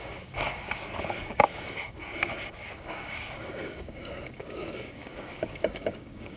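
Scattered clicks and knocks over faint rustling, from a dirt bike being handled and moved by hand with its engine off.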